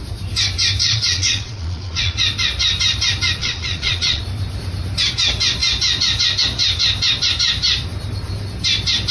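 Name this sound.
sparrow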